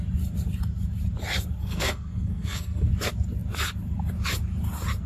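A young macaque eating ripe mango, with a dozen or so short, wet, irregular smacks and slurps from its biting and chewing, over a steady low hum.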